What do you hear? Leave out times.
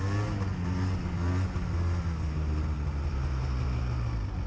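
Arctic Cat Blast snowmobile engine under throttle while riding deep powder.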